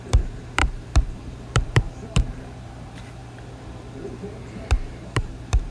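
Fingertip taps on an iPad touchscreen while numbers are typed on an on-screen keypad: a run of six sharp taps, a pause of about two and a half seconds, then six more.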